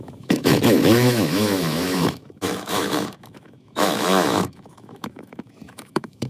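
Electrical tape being pulled off the roll in three pulls, a long one and two short ones, each a raspy squeal that wavers up and down in pitch, followed by light handling clicks.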